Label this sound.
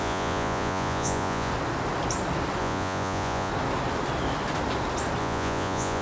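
chirp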